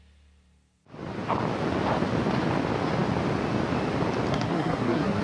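Silence for about a second, then steady outdoor background noise with wind on the microphone, a few faint short sounds standing out in it.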